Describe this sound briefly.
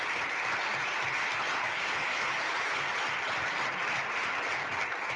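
Audience applauding.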